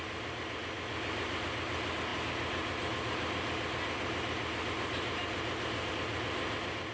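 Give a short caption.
Steady din of running machinery in a ship's engine room, an even noise with a low hum underneath.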